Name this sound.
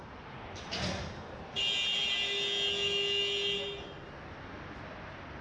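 horn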